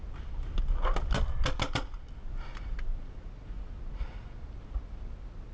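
Paintball fire: a quick string of about six sharp cracks starting about a second in, then two fainter ones shortly after.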